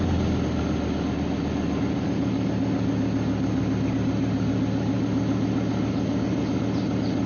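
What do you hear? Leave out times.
First-generation Volvo S60's five-cylinder engine idling just after a cold start, heard at the exhaust tailpipe.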